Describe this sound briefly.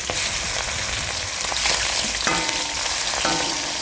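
Fish pieces frying in hot oil in a metal wok.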